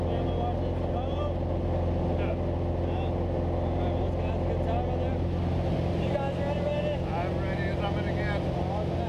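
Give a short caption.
Steady drone of a small propeller plane's engine heard from inside its cabin in flight, at a constant pitch and level, with voices faint beneath it.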